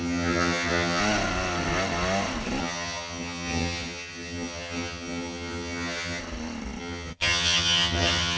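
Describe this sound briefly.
Dirt bike engine revving on a trail ride, its note rising and falling quickly over and over with the throttle, with a couple of sharp knocks.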